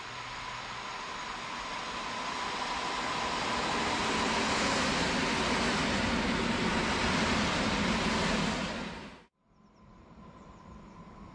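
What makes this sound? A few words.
train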